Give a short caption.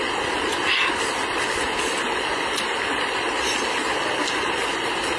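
River water flowing steadily over rocks.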